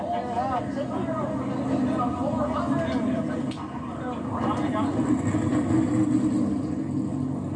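Television broadcast audio of pit-road background, heard through a TV's speaker: a steady low rumble with indistinct voices over it.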